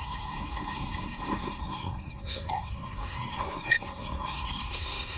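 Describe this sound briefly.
6 HP Kirloskar diesel water-pump engine being started: a few slow, irregular knocks come closer together.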